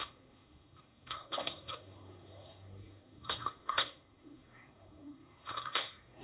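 Light kitchen handling sounds: a spoon and spice containers clicking and tapping in short, irregular clusters as spices are spooned onto wheat flour in a steel bowl. The loudest knocks come about four and six seconds in.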